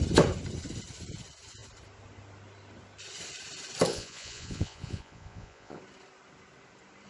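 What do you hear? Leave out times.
Cleaver chopping through a carrot into a thick wooden chopping block.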